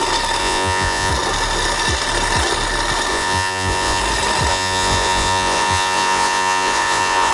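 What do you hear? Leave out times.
Small battery-powered DC motor of a cardboard toy road roller running with a steady high whine, with irregular low clattering from its gears and cardboard body as it drives along on its tin-can roller.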